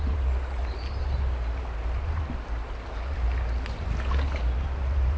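River water running steadily, with a deep low rumble underneath.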